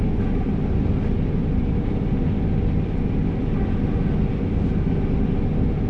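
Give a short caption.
New Holland CR5.85 combine harvester running under load while harvesting, heard from inside the cab: a steady drone of engine and threshing machinery with faint steady humming tones.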